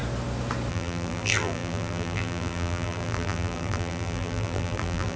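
Room hum with a few faint, scattered computer-mouse clicks while a file is picked from a dialog, and one brief falling swish about one and a half seconds in.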